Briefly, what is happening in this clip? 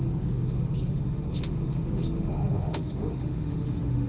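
Cabin noise inside an Airbus A319: a steady low rumble with a constant engine hum.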